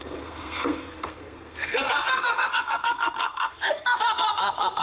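High-pitched laughter in quick repeated bursts, starting about two seconds in.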